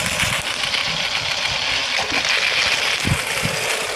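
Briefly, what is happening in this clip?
G-scale model diesel locomotives' electric motors and gearboxes whirring steadily as the train pushes its plow through snow.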